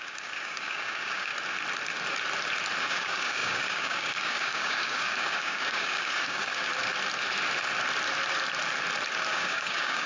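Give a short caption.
Concert audience applauding.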